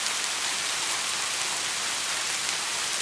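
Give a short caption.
Soft rain ambience: an even, steady hiss of rain falling.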